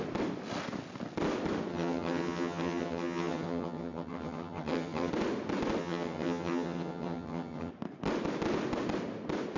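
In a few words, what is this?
firework cake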